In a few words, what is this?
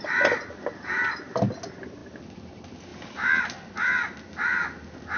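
crow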